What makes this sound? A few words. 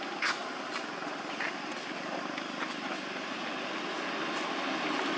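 ambient noise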